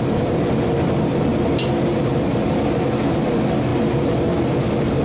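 Lit blacksmith's forge and its blower running: a steady, loud hum and roar with no let-up. A brief high tick sounds about two seconds in.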